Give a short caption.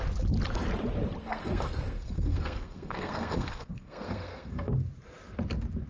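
Small plastic rowing boat being rowed with wooden oars: water swishing and splashing with the strokes, and the oars knocking in their metal oarlocks and against the hull.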